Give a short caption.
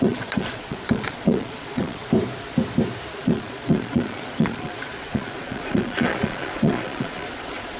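Heated nakhwa iron dabbed again and again onto hanji paper, burning in small marks.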